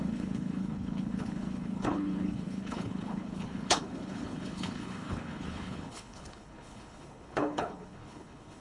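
An engine runs steadily with a low hum until it cuts off about two-thirds of the way through. Several sharp clinks and knocks of utensils on metal come over it, a few of them ringing briefly, the loudest about seven and a half seconds in.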